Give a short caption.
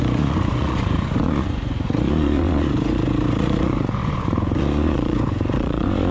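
A 2023 Husqvarna FX350's 350cc four-stroke single-cylinder engine running under load off-road, its note rising and falling with the throttle.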